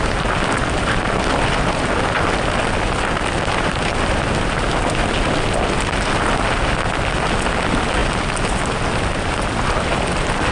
Šventupys, Lithuania, anthill activity
Anthill activity recorded with diy "stick" contact microphone